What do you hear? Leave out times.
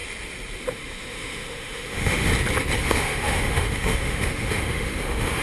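Gale-force wind buffeting the microphone over rushing and breaking water around the stern of a Contessa 32 sailboat running downwind in a Force 7 gale.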